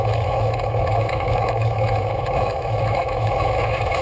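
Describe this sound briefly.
Steady rumble and hiss of a road bicycle climbing a rough road, with a few sharp clicks.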